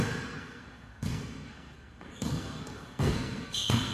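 Basketball bouncing on the gym floor as a player dribbles: a few irregularly spaced thuds, each echoing briefly in the hall, with a short high sneaker squeak near the end.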